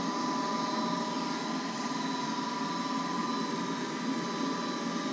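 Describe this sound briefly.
Goodman gas furnace's draft inducer fan running steadily, a motor hum with a steady whine.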